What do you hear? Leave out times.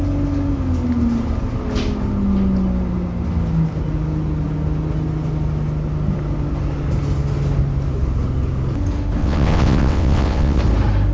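Inside an Alexander Dennis Enviro200 single-deck bus on the move: steady engine rumble with a drivetrain whine that rises, steps and falls as the bus pulls away, changes gear and slows, and occasional rattles and knocks from the cabin.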